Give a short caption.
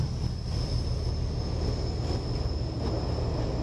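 Class 37 diesel locomotive passing close below at the head of a passenger train, its engine rumbling steadily.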